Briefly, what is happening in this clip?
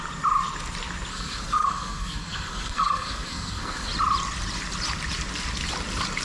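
Line whirring off a spinning reel during a cast.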